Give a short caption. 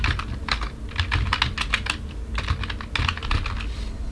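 Computer keyboard being typed on, keystrokes clicking in quick runs separated by short pauses.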